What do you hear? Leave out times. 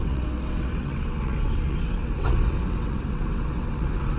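JCB backhoe loader's diesel engine running steadily under load as its backhoe bucket digs sand, with a few sharp knocks from the bucket and arm.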